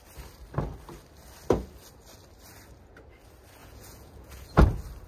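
Three dull thuds of split firewood pieces being dropped or tossed, about a second apart and then three seconds later, the last one the loudest.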